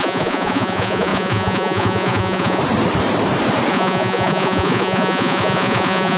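Sea surf washing against a rocky shore, a steady rush of noise with no separate breaks standing out.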